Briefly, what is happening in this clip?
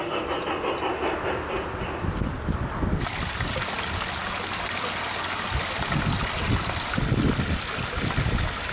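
Garden-scale model train running on its outdoor track, a low rumble with irregular knocks.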